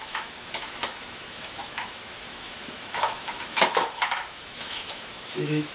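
Scattered light clicks and knocks of hard plastic KFO leg braces and their straps being handled as a leg is worked into one, with a quick cluster of knocks about three and a half seconds in. A low hum from a person's voice starts near the end.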